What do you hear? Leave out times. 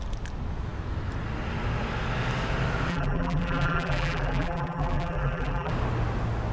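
A motor vehicle driving past.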